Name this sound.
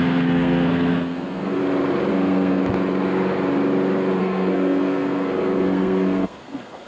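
outboard motor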